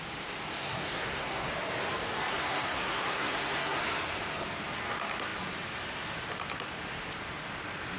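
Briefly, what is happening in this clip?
Steady rain falling.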